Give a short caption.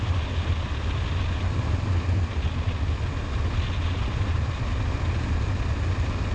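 Freefall wind rushing over a helmet-mounted camera's microphone: a loud, steady roar with a deep rumble.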